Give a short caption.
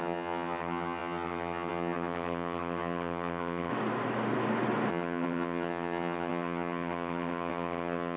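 Steady machine hum and whir with a low drone, such as a fan or air-conditioning unit running.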